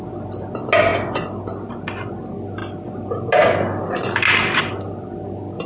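Raw eggs being set down one at a time in a stainless steel pot: light knocks of eggshell on metal, about four of them, the loudest a little past the middle.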